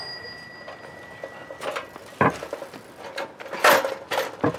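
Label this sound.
bell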